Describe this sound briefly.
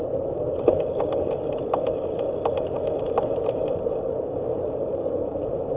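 Steady rush of wind on the microphone and tyre noise of a bicycle rolling along an asphalt street.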